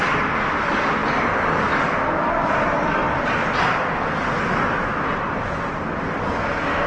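Ice hockey rink sound during play: a steady rushing noise with a few short, sharp scrapes or knocks scattered through it.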